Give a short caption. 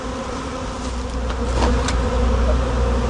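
A swarm of honeybees buzzing steadily in and around a hive box as the swarm settles and moves inside.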